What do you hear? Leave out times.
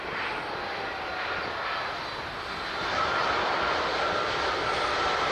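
Boeing 787-8 with Rolls-Royce Trent 1000 turbofans on final approach, a steady rush of jet engine noise that grows louder as the airliner nears.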